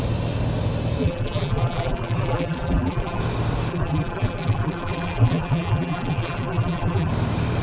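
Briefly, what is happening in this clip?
Cessna 172's piston engine and propeller running steadily in flight, heard from inside the cabin: an even low hum with a hiss of airflow over it.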